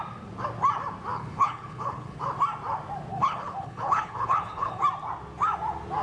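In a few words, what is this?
dog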